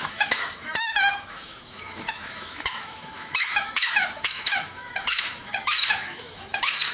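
A plush squeaky toy squeaking over and over in short runs of high, wavering squeaks as a small dog chews and shakes it.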